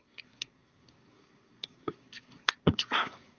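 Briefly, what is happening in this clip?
Hands handling breadboards, jumper wires and alligator clips: irregular clicks, taps and rattles.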